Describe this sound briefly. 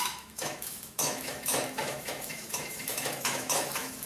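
Metal spatula scraping and knocking against a metal kadai while stirring spices and grated coconut being dry-roasted with no oil, so there is no sizzle.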